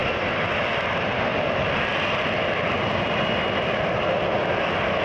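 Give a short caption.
Lockheed Martin F-35B jet in hover, its engine and lift fan running in short-take-off-and-vertical-landing mode: a steady, loud rushing jet noise that holds without a break.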